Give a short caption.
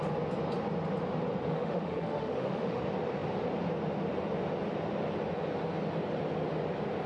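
Boeing 757-300 jet engines running at taxi power as the airliner taxies by: a loud, steady rumble with a low hum.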